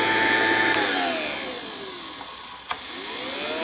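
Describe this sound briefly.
Small electric motor in a toy whirring.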